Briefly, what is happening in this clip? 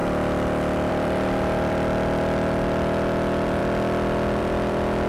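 Yamaha V-Star XVS650 bobber's air-cooled V-twin, heard from the rider's seat: idling briefly.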